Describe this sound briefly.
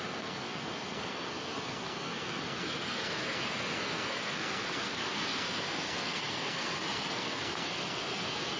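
Rushing mountain stream pouring over rocks.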